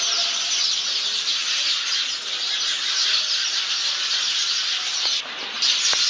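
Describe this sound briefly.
Many birds calling at once in a tree, a loud, continuous dense chatter of high squeals and squawks, with now and then a single call standing out.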